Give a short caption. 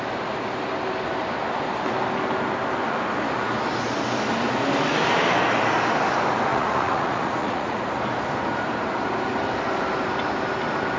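Boeing 787's twin jet engines at takeoff power as it lifts off and climbs overhead.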